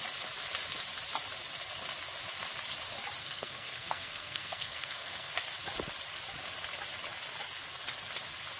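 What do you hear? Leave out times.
Shallots and fried coconut pieces sizzling in hot oil in a pan, the hiss easing slowly as they soften.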